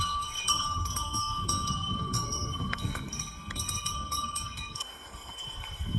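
Small metal animal bell, cowbell-type, clinking and ringing over and over as the animal carrying it moves; the ringing dies away about four and a half seconds in, over a low rumble.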